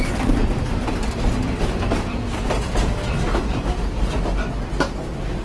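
A passenger railroad coach in motion, heard from aboard: a steady low rumble of wheels on the track with scattered clicks and rattles, and one sharper knock about four and a half seconds in.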